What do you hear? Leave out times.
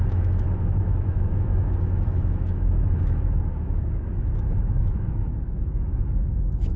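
Car driving on a narrow country road, heard from inside the cabin: a steady low rumble of engine and tyre noise.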